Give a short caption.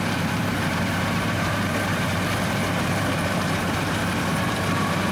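Yanmar AW82V rice combine harvester running steadily, its diesel engine and harvesting machinery humming with a faint whine above, growing steadily louder.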